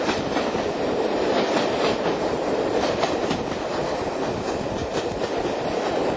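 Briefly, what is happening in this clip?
Steam-hauled train running, heard from an open carriage window.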